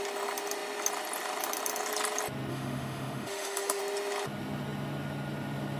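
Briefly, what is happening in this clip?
Small clicks and taps from food being handled and dropped into a foil loaf pan, over a steady faint room hum.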